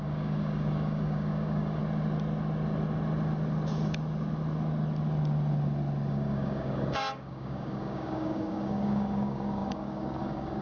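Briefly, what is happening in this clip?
Diesel engines of heavy tractor-trailer trucks running under load as they pass and climb, a strong steady drone.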